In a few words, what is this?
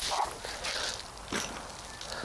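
golf club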